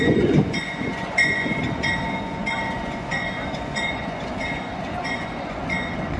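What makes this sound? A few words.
freight locomotive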